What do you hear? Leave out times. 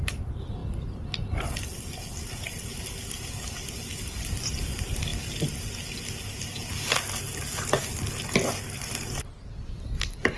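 Chopped onion sizzling in hot oil in a nonstick wok.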